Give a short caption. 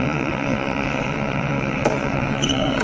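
Tennis ball bouncing on a hard court and being struck with rackets, heard as scattered sharp knocks over a steady background of distant voices and outdoor hum.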